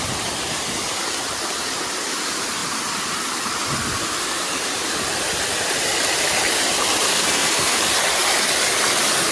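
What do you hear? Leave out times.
Small waterfall and rocky creek rushing steadily.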